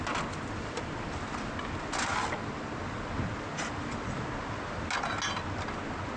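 A few short clinks and scrapes of a metal bowl against a metal tray as it is handled, the loudest a quick pair about five seconds in, over a steady background hiss.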